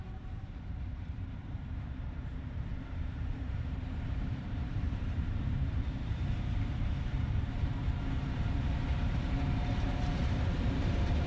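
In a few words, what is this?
freight train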